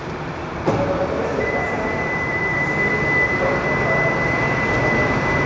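Indoor background noise: a steady hiss with faint distant voices. A click comes about half a second in, and a thin, steady high-pitched tone starts about one and a half seconds in.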